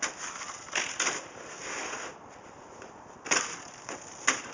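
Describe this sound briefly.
Snow shovels fitted with spring-loaded skid plates being pushed through crusty, icy snow.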